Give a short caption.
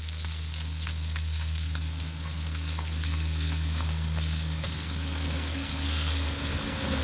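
Rice frying with a light sizzle in a frying pan while a wooden spatula stirs and scrapes it, with a few short knocks of the spatula against the pan.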